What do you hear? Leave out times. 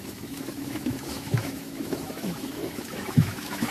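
Water sloshing and splashing in a hauled fishing net packed with small fish as a long-handled scoop net is worked through it, with a few knocks.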